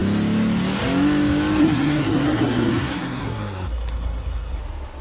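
Nissan-based Pathmaker rock-crawler's engine revving hard as the rig is driven at a slippery rock climb. The pitch climbs over the first second, holds high for about two seconds, then falls away and settles to a low steady run about four seconds in.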